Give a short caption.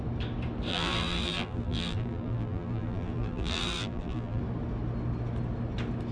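Cordless drill-driver whining in four short bursts as it backs out the access-panel screws on a packaged rooftop air-conditioning unit, over the steady hum of the running unit.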